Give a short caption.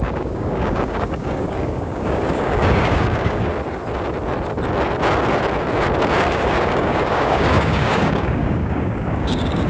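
Cyclone-driven surf churning and breaking against a rock seawall, with strong wind buffeting the microphone.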